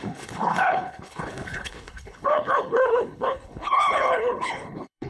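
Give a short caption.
Dog barking and yelping.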